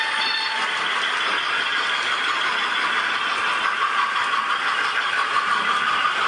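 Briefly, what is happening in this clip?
Model railway train running along the layout's track with a steady rattle.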